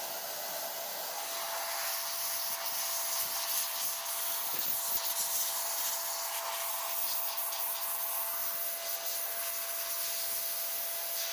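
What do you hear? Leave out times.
Handheld XPOWER electric blower running steadily, blowing air over the FPV drone's motors to clear and dry them after washing, with a steady whoosh and a constant fan whine.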